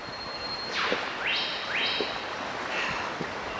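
Steady rushing noise of river rapids. About a second in comes a falling whoosh, followed by two short rising sweeps.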